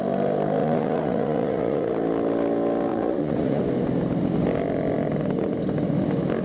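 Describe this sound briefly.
Small single-cylinder four-stroke motorcycle engine revving up and down as the bike speeds up and slows through bends.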